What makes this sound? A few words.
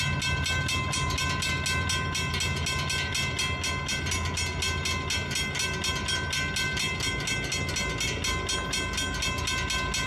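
train horn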